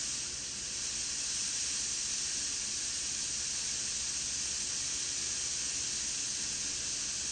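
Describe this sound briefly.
Gravity-feed paint spray gun hissing as its trigger is pulled: two short bursts of air.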